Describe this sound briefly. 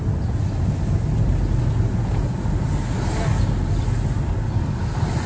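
Road and engine noise heard from inside a moving car: a steady low rumble.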